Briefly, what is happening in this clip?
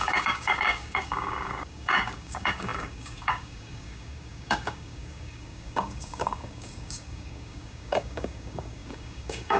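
Clear plastic food containers and produce being handled and set down on a stone countertop: an irregular run of sharp clicks, knocks and rattles with quiet gaps between.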